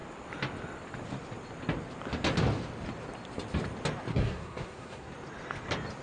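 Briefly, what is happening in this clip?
Footsteps and knocks on the plank deck of a cable suspension footbridge as it is walked across: irregular knocks and rattles.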